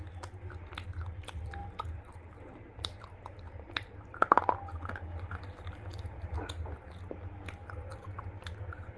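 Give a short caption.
Slate pencils being bitten and chewed close to the microphone: irregular sharp, dry crunches and cracks with chewing in between, coming in clusters.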